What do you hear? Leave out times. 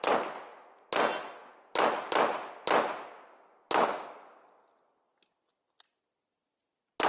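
Pistol shots fired in quick strings on a practical-shooting course.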